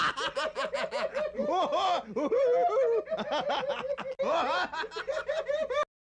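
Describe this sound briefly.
Laughter.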